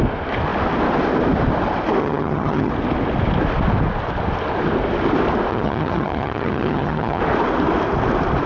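Whitewater rapids rushing and churning around a kayak, with wind gusting on the microphone.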